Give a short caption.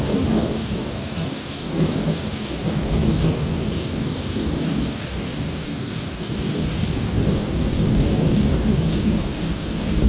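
Heavy rain pouring steadily on the ground and pavement, with close thunder.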